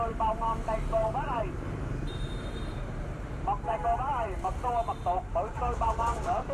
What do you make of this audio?
Speech > Solo speech
Bắt Tai Cô Bác Ơi, Mực Tua Bạch Tuột, Bự Tươi Bao Ngon
Man sell squid say 'Bắt tai cô bác Ơi! Mực tua bạch tuột, bự tươi bao ngon, nửa ký 45 ngàn, 45 ngàn nửa ký, mựa tua bạch tuộc, bự tươi bao ngon đây cô bác ơi! Có bằng chứng tươi bao ngon đây cô bác ơi!'. Record use iPhone 7 Plus 2025.08.26 16:24